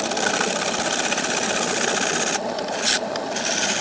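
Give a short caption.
Turning tool cutting into a large wooden disc spinning on a wood lathe: a steady hissing shave of wood.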